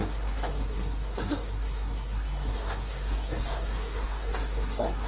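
Scattered light knocks and clicks as steel-tip darts are retrieved from a bristle dartboard, the sharpest a quick pair of clicks about a second in.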